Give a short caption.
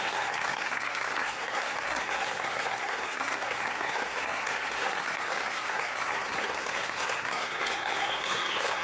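Crowd applauding steadily.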